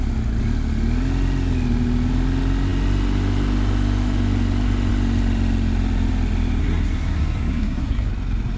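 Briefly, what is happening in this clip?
Motorcycle engine running on the move under a constant low rumble.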